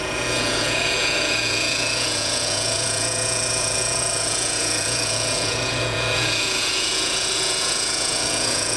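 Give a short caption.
A wood lathe spins up, and a hand tool cuts into the turning hardwood duck call blank: a steady scraping hiss over the motor's hum, taking more wood out of the mouthpiece.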